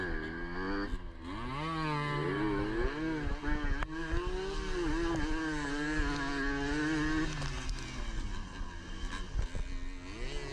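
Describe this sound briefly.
Suzuki AX100's two-stroke single-cylinder engine racing, its pitch rising and falling over and over as the rider opens and closes the throttle and changes gear, with short drops off the throttle.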